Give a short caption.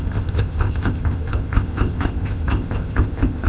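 Skid steer loader's diesel engine running steadily, heard from inside the cab, with a constant fast clatter over a deep drone.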